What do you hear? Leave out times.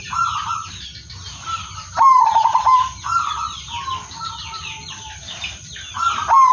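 Male zebra dove (perkutut) cooing.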